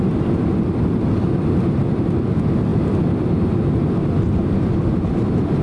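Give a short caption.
Steady low cabin rumble inside a Boeing 767-300 as it taxis after landing.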